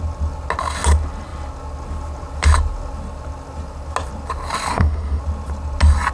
Sound effects > Objects / House appliances
FOLYProp-Blue Snowball Microphone, MCU Pencil, Put In, Out of Pencil Sharpener Hole Nicholas Judy TDC
Putting a pencil in and out of pencil sharpener hole.
Blue-brand, Blue-Snowball, foley, hole, pencil, pencil-sharpener, put